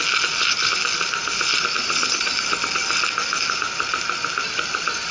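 Dental saliva ejector in the patient's mouth sucking saliva and air, a faint bubbling gurgle with rapid, fairly even clicks.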